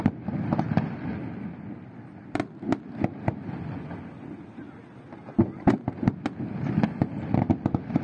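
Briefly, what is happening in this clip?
Fireworks display: aerial shells bursting and crackling.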